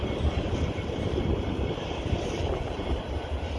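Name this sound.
diesel locomotive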